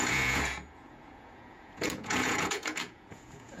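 JUKI DDL-9000C industrial lockstitch sewing machine running for under a second and stopping, as the pedal is heeled back to trigger the automatic end-of-seam thread trim. About two seconds in comes a shorter scuffing noise as the fabric is slid out from under the presser foot.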